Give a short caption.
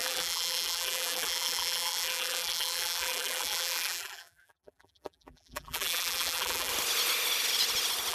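Musashi WE-700 corded electric weeding vibrator running with its vibrating tines worked into the soil to loosen weed roots, a loud buzzing whose pitch wavers as the load changes.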